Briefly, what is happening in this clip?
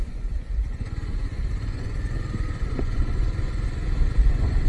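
Steady low rumble of a Royal Enfield motorcycle in motion, engine and road noise.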